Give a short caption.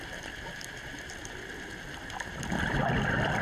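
Scuba regulator breathing underwater.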